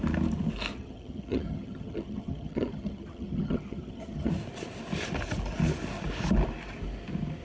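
Chewing and crunching of hard baked cornstarch chunks close to the microphone: scattered soft crackles, with one sharper crunch about two-thirds of the way through.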